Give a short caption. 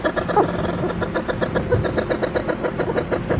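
Cape petrels chattering on the water: rapid runs of harsh, stuttering calls from several birds, over a steady low hum.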